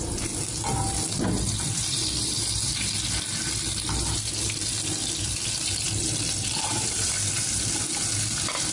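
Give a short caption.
Butter melting in a hot nonstick pan.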